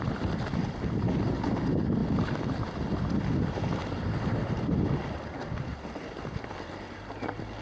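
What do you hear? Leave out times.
A mountain bike rolling fast over a rough dirt trail: tyres rumbling and the frame clattering over bumps, with wind buffeting the microphone.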